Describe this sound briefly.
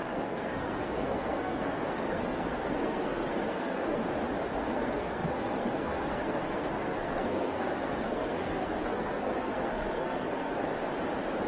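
Steady rush of flowing creek water, an even hiss with no breaks.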